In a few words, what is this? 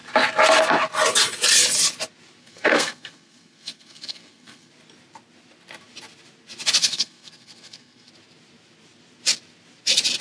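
paper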